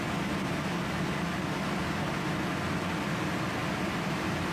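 Kitchen range hood extractor fan running with a steady hum.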